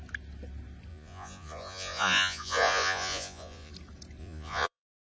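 A person wading through shallow muddy water, the water sloshing and splashing around the legs, loudest about one and a half seconds in, then cutting off abruptly near the end.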